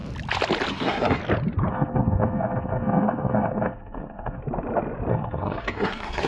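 Water splashing and sloshing in an ice-fishing hole as a hooked trout thrashes at the surface, a loud, crackly, churning noise that starts about half a second in.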